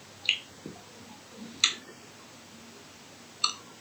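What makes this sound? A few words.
clicks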